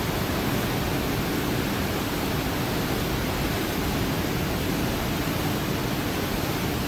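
Steady loud rush of churning white water in the wake of the aircraft carrier USS Ronald Reagan running at high speed.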